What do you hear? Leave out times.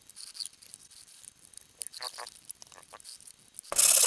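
Scattered rustling, scraping and tapping as hatch cover pieces are handled and pressed into the bays of a foam model-aircraft fuselage.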